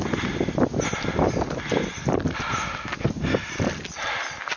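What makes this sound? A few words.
footsteps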